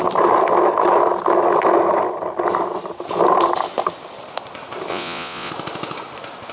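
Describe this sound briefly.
Rustling and crunching of a paintball player moving over the forest floor.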